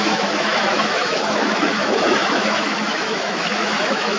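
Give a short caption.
Steady rush of surf and wind noise.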